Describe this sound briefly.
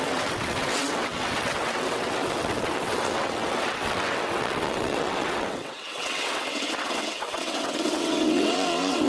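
A 2023 KTM 250 SX-F's four-stroke single-cylinder engine revving up and down as the rider works the throttle around a motocross track, the throttle shut off briefly a few times, with wind rushing over the camera microphone.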